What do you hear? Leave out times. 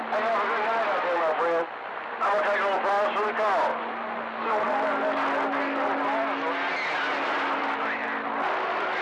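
CB radio receiver on channel 28 carrying unintelligible voices through a hiss.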